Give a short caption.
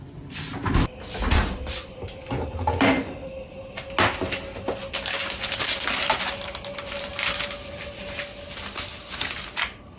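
Kitchen handling sounds: items knocked down on a counter and packaging rustling.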